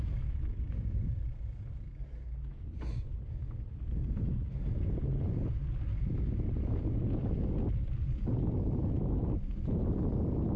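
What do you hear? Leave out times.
Wind buffeting the microphone of a mountain bike rider going fast, over the rumble and rattle of the bike's tyres on a rough dirt trail.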